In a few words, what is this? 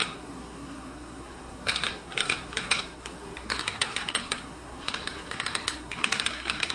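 plastic parts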